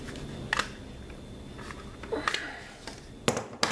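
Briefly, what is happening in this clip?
Several sharp clicks and knocks of rifle parts being handled on a hard tabletop as the handguard and rail of an AR-15-type rifle are worked loose.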